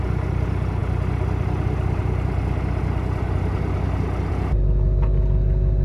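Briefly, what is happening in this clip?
Truck engine idling steadily.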